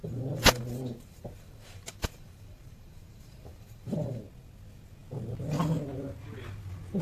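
Cats yowling and growling in several low, drawn-out calls, the sound of cats in a mating encounter. A sharp click about half a second in stands out above the calls, with a fainter one a little later.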